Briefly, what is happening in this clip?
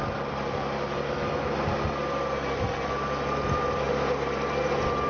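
A camera drone's propellers whine steadily at two pitches that waver slightly.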